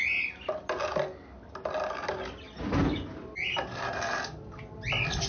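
A pet bird squawks three times over wet scraping and sloshing as a floor wiper pushes pooled rainwater across a concrete floor toward a drain hole, with one heavy thump a little past halfway.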